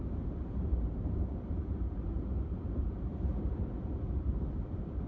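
Steady low rumble of road and engine noise inside the cab of a vehicle driving at highway speed.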